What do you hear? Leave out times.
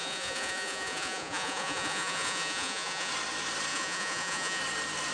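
Bandsaw running and cutting through wooden dowel stock by hand feed: a steady sawing noise over the motor's hum.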